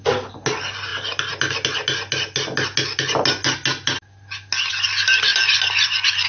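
A metal spoon stirring a thick mustard and fromage blanc vinaigrette in a ceramic mug, clinking rapidly against the side about five times a second. From about four and a half seconds in it changes to a steadier scraping as the spoon scrapes the dressing out of the mug.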